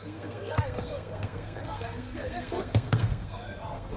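A football being kicked and bouncing: a few sharp thuds, the loudest about three seconds in, among shouting voices.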